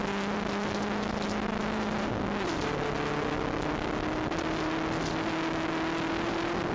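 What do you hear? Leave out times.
Interior sound of a VW Golf GTI MKII rally car at speed on a gravel stage. Its four-cylinder engine runs hard under load, its pitch dropping and climbing again with gear changes and throttle several times. Tyre and gravel noise fills the cabin throughout.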